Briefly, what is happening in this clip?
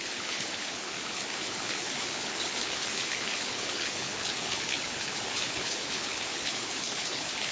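Heavy rain pouring steadily, drops pattering densely on surfaces.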